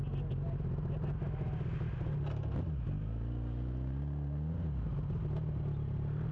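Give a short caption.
Liter-class sport bike's inline-four engine idling steadily close to the microphone.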